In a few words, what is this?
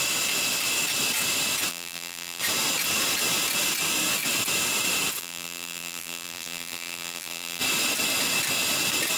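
room tone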